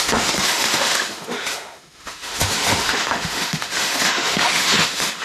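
Packing peanuts and plastic bubble wrap rustling and crinkling as hands dig through a cardboard box, with a brief lull about one and a half seconds in.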